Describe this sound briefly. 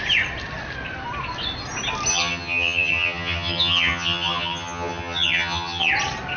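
Several small birds chirping and calling.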